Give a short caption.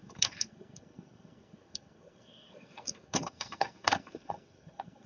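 Small screwdriver working out the screws that hold a laptop's LCD panel in its lid: scattered light clicks and ticks of metal on metal and plastic, with a few short clusters of quicker clicks.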